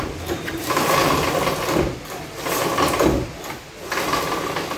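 Rear wheel of a Yamaha FZ 250 motorcycle turning by hand after a brake pad change, the wheel and drive chain giving a faint mechanical whir in three spells of about a second each.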